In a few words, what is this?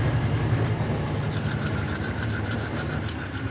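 toothbrush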